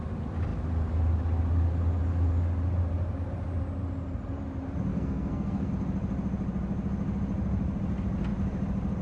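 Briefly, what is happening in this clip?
Heavy diesel truck engine heard from inside the cab while driving. Its pitch steps down and back up several times as the driver works through the gears.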